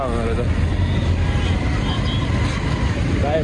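Motorcycle riding in city traffic: a steady low rumble of engine and wind noise. A voice is heard briefly just after the start and again near the end.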